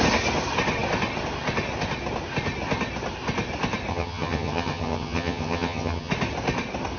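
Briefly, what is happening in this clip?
Electric-hauled Tejas Rajdhani express passing close by at speed.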